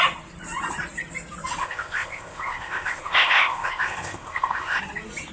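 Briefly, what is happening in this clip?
Domestic turkeys and chickens calling in a poultry yard: a run of short clucks and gobble-like calls.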